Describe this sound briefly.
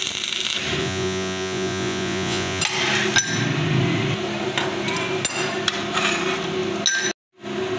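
Stick-welding arc crackling and sizzling as a welding rod is run along steel, swelling louder in several spells, over a steady electrical hum.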